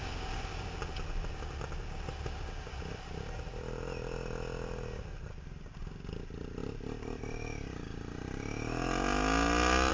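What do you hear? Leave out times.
Triumph Thruxton 900's carbureted air-cooled parallel twin through a D&D 2-into-1 exhaust, with a K&N filter and de-snorkeled airbox.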